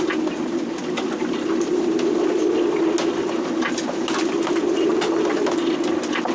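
Storm heard inside a sailboat's cabin: a steady, wavering low moan of wind in the rigging, with many sharp, irregular ticks and taps.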